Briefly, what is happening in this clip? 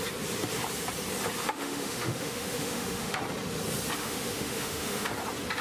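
Sizzling in a large aluminium cooking pot of fried onions and spice paste, with frequent short knocks and scrapes of a long-handled metal ladle stirring against the pot.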